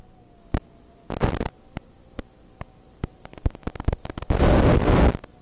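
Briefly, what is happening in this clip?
Analog FPV video receiver's audio channel hissing with static and a faint steady hum. It is broken by scattered crackles and two bursts of loud noise.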